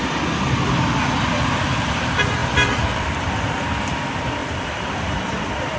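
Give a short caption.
Street traffic: a vehicle passing close.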